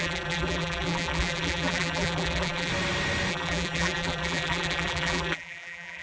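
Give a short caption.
A-10 Thunderbolt II's TF34 turbofan engines running on the ground.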